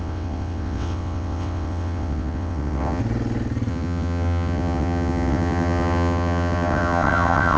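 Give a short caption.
An ATV engine running steadily while the machine is ridden.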